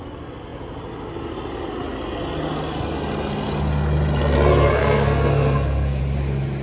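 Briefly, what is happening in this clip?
A heavy coal truck passing on the road.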